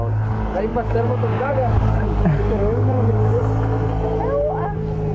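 Motorcycle engine idling steadily, its note stepping up slightly about four seconds in.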